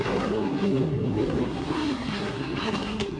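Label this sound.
motorcycle engine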